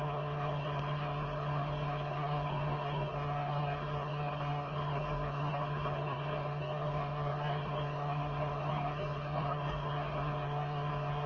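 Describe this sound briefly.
CO2 laser engraving machine starting up.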